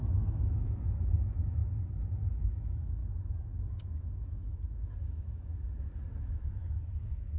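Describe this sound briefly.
Steady low rumble of road vehicle noise, with a few faint clicks.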